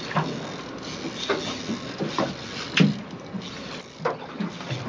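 Fishing reel drag paying out line as a hooked snapper makes a long run, with irregular sharp knocks about once a second over a steady rushing noise.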